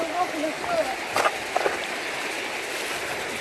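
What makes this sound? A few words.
stream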